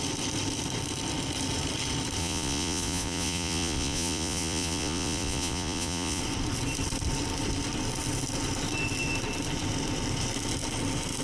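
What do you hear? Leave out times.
Stick welding arc burning a 3.2 mm electrode on steel, run from an NBC 288 multi-process inverter welder: a steady crackling sizzle.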